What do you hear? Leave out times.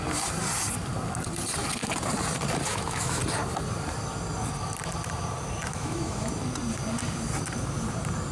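Forest ambience dominated by insects trilling steadily at a high pitch.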